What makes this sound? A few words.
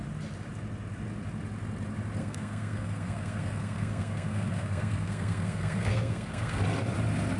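pickup truck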